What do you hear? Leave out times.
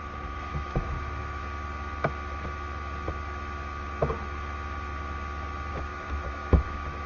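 Steady electrical hum on the recording.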